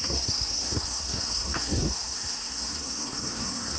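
Steady high-pitched chirring of insects in the roadside trees, with irregular low thumps of footsteps and wind on the microphone; the loudest thump comes about two seconds in.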